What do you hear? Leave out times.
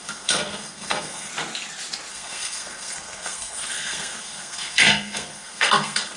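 Hammer blows on steel.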